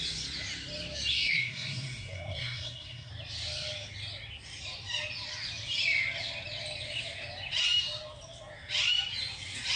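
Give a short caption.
Many birds chirping and calling in a dense chorus of short, high calls, with a few louder clusters of calls.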